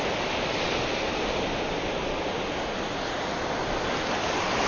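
Ocean surf breaking and washing up a sandy beach: a steady rushing noise with no distinct strokes.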